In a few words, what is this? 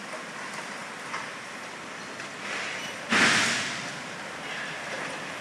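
golf cart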